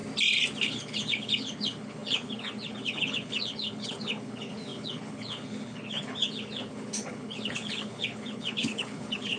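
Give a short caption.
A brood of young chicks peeping nonstop, many short falling chirps overlapping, over a steady low hum.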